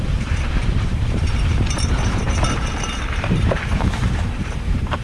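Wind noise on the microphone while a mountain bike rolls along a dirt trail, with scattered clicks and rattles from the bike going over bumps.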